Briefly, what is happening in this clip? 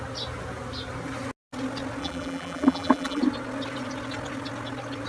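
A disturbed colony of Asian honeybees (Apis cerana) buzzing steadily. A few scattered knocks come over the buzzing.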